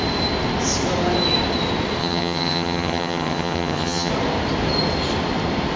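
Steady, even background noise of a large indoor hall, with a few brief faint hisses.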